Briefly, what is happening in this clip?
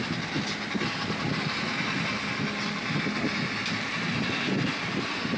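Boat motor running steadily under way, with water rushing along the hull.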